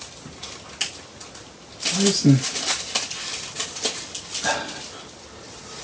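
Scissors snipping through a sheet of thin metallic craft foil, with the foil crackling and crinkling as it is handled; a faint string of short, sharp crackles.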